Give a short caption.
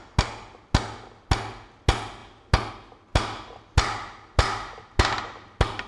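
Ball-peen hammer striking steel on the top of a Ferguson tractor's front kingpin, tapping the key home in its keyway.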